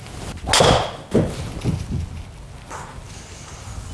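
A driver striking a golf ball at full swing: one sharp, loud crack about a second in, a well-struck shot. A few quieter knocks follow within the next second or so.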